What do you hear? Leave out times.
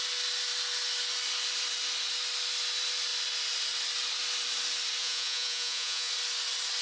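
A run of quick spray-bottle squirts wetting the lens.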